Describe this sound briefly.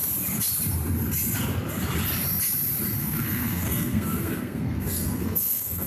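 Double-stack container well cars of a freight train rolling past at speed: a loud, steady rumble and clatter of steel wheels on rail, with a high hiss over it.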